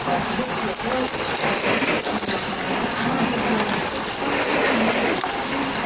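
Two dogs nosing about in grass and leaves under a tree: a light rustling with many quick, thin clicks and jingles, and one sharper click about five seconds in.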